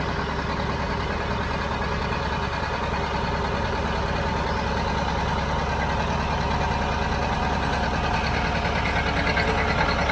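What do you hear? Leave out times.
Antique John Deere two-cylinder tractor engine running under load while pulling a weight-transfer sled.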